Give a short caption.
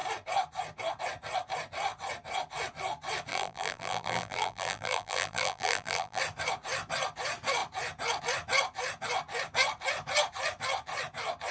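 Hand file rasping across a rusty twisted iron axe handle in quick, even back-and-forth strokes, scraping off the rust.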